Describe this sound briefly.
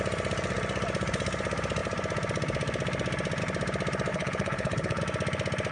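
Small boat engine running steadily at close range, a fast, even mechanical beat with no change in speed.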